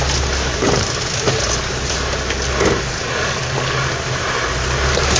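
Off-road 4x4's engine running low and steady as it drives over a rough forest track, heard from inside the cab, with sharp knocks and rattles from the vehicle jolting, about one second and two and a half seconds in.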